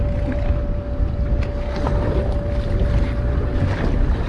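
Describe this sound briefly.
Pot hauler winding a lobster pot's rope up from the seabed, a steady whine over a low rumble of wind and water, with a few light knocks.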